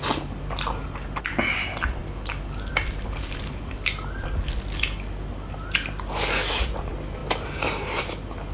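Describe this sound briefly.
Close-miked chewing and wet mouth sounds of a man eating rice and curry by hand: frequent smacking clicks and squelches, over a low steady hum.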